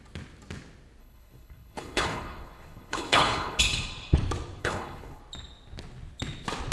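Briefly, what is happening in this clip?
Squash rally.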